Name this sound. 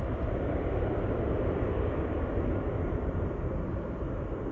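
jet airliner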